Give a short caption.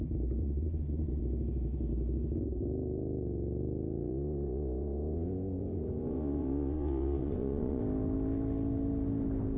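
An engine running steadily with a rapid throb.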